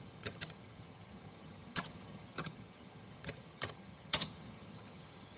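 Typing on a computer keyboard: a dozen or so irregular, quiet keystrokes in small clusters, the loudest about four seconds in.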